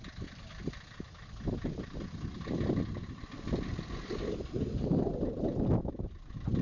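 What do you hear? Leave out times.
Diesel engine of a Nanbu Jūkan Railway mechanical-transmission railbus running, pulsing unevenly.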